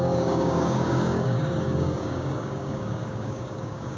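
Nylon-string classical guitar's final strummed chord ringing and slowly fading away.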